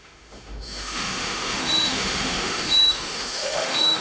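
Kitchen tap running, filling a jug with water, with a steady rushing hiss starting about a second in. Three short high beeps about a second apart sound over it.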